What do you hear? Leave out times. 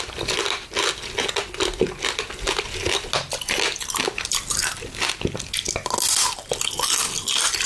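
Close-miked chewing of strawberry tanghulu: the hard candied-sugar shell cracks and crunches between the teeth in quick, irregular crackles, over the softer chewing of the fruit.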